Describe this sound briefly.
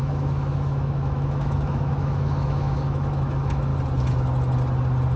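A 2006 Chevy Silverado's freshly installed 5.3L V8 pulling the truck along the road, running without knocking.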